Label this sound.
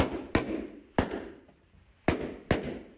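balloon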